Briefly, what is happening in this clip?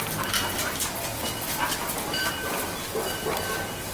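A dog making short high calls, mixed with many sharp clicks and taps.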